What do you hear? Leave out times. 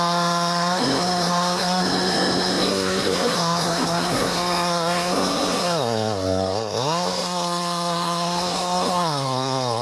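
Two-stroke petrol chainsaw running at high revs, cutting through a thick log, its engine note dipping several times as the chain bogs down in the wood.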